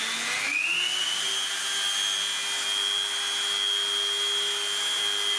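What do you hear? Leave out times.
TASP MMD002 130 W mains-powered rotary multi-tool motor running with a steady high whine.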